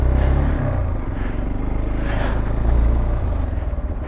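Hero Xpulse 200 4V motorcycle's single-cylinder engine running as the bike is ridden, a steady low rumble.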